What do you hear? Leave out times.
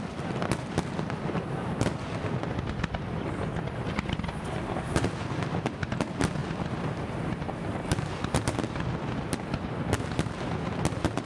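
Aerial fireworks display.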